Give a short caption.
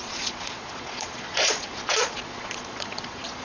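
A baby gnawing and mouthing a flower-shaped teething ring: irregular wet clicks, smacks and crackles of gums and saliva on the toy, coming in scattered clusters with short gaps. The steady gnawing is what a possibly teething baby does.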